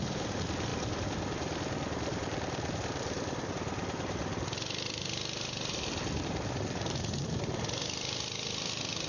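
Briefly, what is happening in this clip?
Minibike's small engine running steadily under way.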